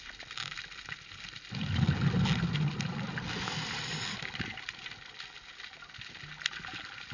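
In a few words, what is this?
scuba bubbles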